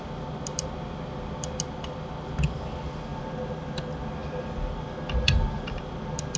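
Scattered clicks of a computer mouse and keyboard, several coming in quick pairs, over a faint steady hum.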